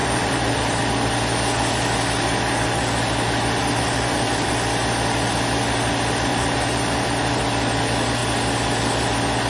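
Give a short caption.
Construction machine's engine idling steadily, the same even pitch throughout.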